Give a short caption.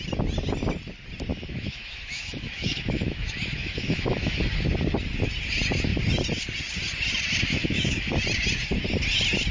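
A seabird colony calling: a dense, continuous chatter of many birds, with wind buffeting the microphone in gusts.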